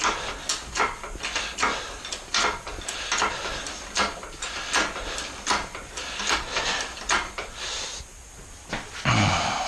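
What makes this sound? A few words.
engine hoist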